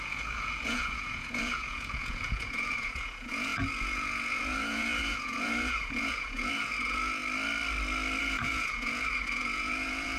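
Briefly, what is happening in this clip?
Dirt bike engine running under riding, its pitch rising and falling as the throttle is opened and closed. A few sharp knocks stand out along the way.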